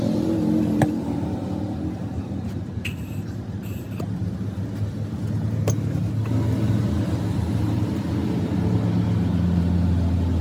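A steady low engine drone that grows louder in the second half, with a couple of sharp clicks.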